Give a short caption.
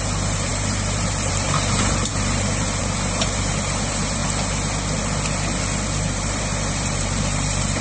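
Water gushing through a breach in a beaver dam and rushing down the stream, over the steady running of a mini crawler excavator's diesel engine.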